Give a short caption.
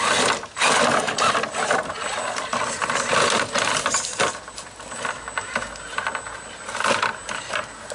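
Element RC Enduro Sendero 1/10-scale trail truck's electric motor and gearbox whining in uneven throttle bursts as it crawls over grass and rocks, with scattered clicks and knocks.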